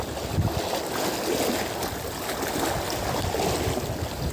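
Wind buffeting the microphone over open water, an uneven low rumble with a steady hiss of water behind it.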